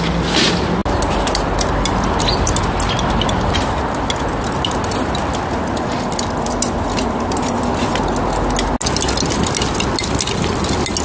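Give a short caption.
Lump charcoal poured from a woven sack into a metal mangal grill.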